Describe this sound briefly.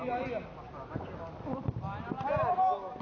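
Men's voices calling out, with a few short knocks between the calls.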